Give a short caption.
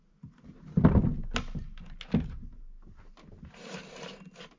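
A chainsaw being handled on a wooden table.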